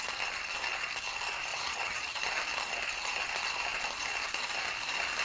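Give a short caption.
Porlex Mini hand coffee grinder being cranked steadily, its ceramic burrs grinding whole coffee beans in a continuous, even crunching noise.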